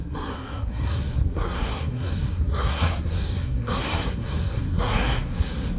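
Rapid, forceful deep breathing, in sharply through the nose and out through the mouth, about one breath a second over a steady low hum. This is the power-breathing phase of a Wim Hof-style breathwork round of about 30 breaths.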